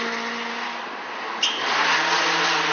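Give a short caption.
Rally cars at full throttle on snow-covered forest stages, one after another.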